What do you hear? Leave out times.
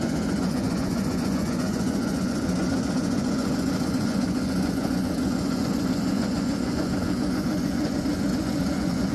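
Small engine of a motorized railcart running steadily as the cart rolls along the rails, a constant low drone.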